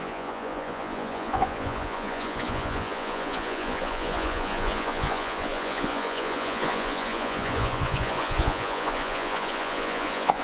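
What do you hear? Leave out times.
A shallow rocky mountain stream running steadily over stones, with a few faint clicks and low knocks now and then.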